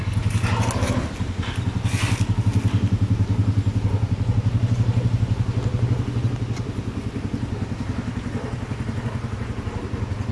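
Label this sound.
engine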